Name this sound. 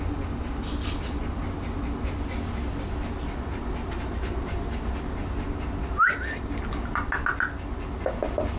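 clicks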